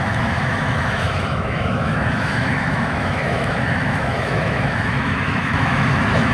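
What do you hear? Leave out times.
Propane weed-burner torch burning steadily, a continuous loud rushing hiss of the gas flame as it scorches grass.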